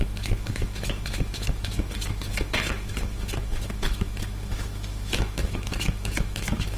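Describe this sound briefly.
A deck of oracle cards being shuffled by hand.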